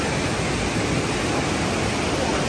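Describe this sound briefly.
Fast river water rushing and churning in standing waves just below a weir: a loud, steady whitewater rush.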